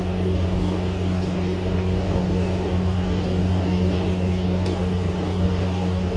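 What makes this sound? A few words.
hum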